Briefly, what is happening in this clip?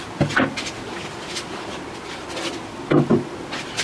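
Wooden boards knocked and slid about on a workbench.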